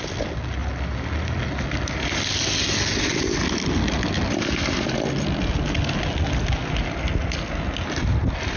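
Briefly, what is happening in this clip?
Homemade drift trike rolling on asphalt, a steady rumble of its wheels with wind on the microphone.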